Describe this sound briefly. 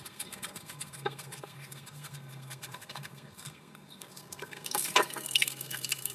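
Old coolant draining from the left cylinder drain hole of a BMW R1200GS Adventure's liquid-cooled boxer engine, a thin stream pouring and splashing into a container below.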